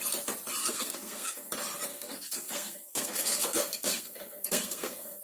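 Steel ladle stirring and scraping tomato-onion masala in an aluminium pressure cooker, with repeated clinks of metal against the pot. A few sharper knocks of the ladle on the rim come in the second half.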